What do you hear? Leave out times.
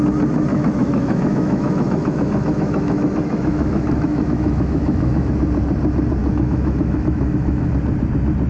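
Cat D3 crawler dozer's diesel engine working under load as it pushes and backs up.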